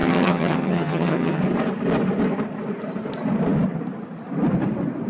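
Thunder from a lightning strike very close by: a very loud, crackling roll that eases off about three and a half seconds in and then swells again, with rain falling.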